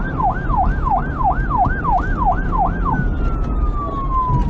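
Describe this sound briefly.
Siren in fast yelp mode.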